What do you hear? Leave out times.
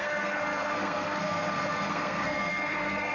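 Band saw running and cutting through a wooden board, a steady whine with several held tones.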